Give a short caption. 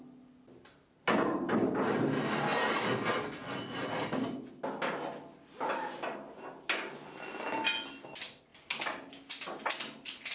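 A 5-ton ratchet strap is being fitted and tightened to hold a chassis down. There are two long noisy stretches.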